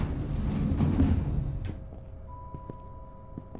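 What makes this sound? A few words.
elevator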